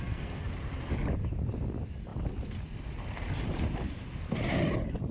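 Wind buffeting a bike-mounted action camera's microphone over the crunch and rattle of a mountain bike's knobby tyres rolling fast down a dirt track. A louder burst about four seconds in as the bike hits the jump, then the noise drops briefly as it leaves the ground.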